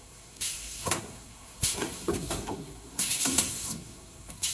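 Kitchen towel roll packing machinery running: irregular clunks and clatter over a low machine rumble, with short hissy bursts.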